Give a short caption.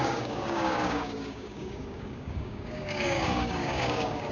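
NASCAR Xfinity stock cars' V8 engines passing the grandstand one after another, each engine note dropping in pitch as the car goes by, with a crowd cheering and shouting over them.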